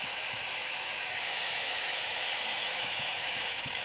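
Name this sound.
radio static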